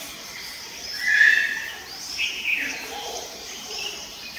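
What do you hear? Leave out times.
Scattered short bird chirps and calls, many of them quick downward sweeps, over a steady outdoor background noise.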